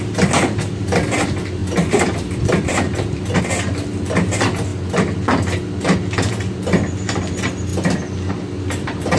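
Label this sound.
floor jack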